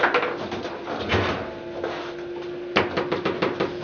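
Table football play: a hard plastic ball clacking against the figures and the table walls, with rod knocks. A quick run of clacks comes about three seconds in, over a faint steady hum.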